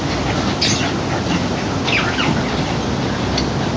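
Short vocal sounds from a French bulldog and a sulphur-crested cockatoo at play. A short harsh burst about a second in is the loudest sound. A couple of quick falling high calls follow about two seconds in, and a single brief click comes near the end.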